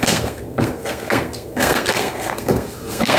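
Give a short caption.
Plastic stand-up pouches of nuts rustling and crinkling as they are handled and set down one after another on a table, with irregular light taps and thuds.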